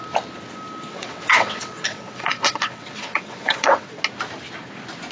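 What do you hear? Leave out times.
Scattered, irregular clicks and light knocks from people handling laptops and gear in a quiet classroom.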